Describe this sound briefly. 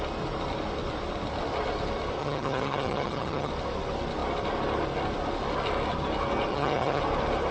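Motorcycle engine running steadily at cruising speed, mixed with wind and road noise as heard from the rider's seat.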